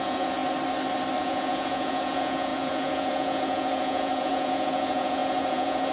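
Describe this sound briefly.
CNC lathe turning a metal workpiece: a steady whine of several tones from the spindle and cutting tool over a steady hiss.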